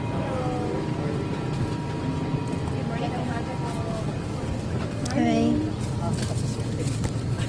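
Steady hum inside an airliner cabin, with passengers' voices chattering over it; one voice rises louder about three quarters of the way through.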